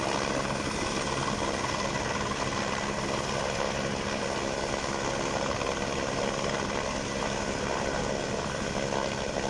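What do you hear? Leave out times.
Firefighting helicopter running steadily, its rotor chopping fast over an even engine hum, with no break or change in level.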